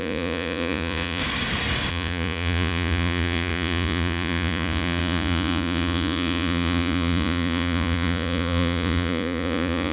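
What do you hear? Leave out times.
Sport motorcycle engine at speed on track, its pitch climbing and falling with the throttle and stepping at gear changes, over a steady rush of wind on the onboard microphone.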